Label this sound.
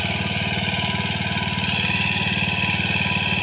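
power tiller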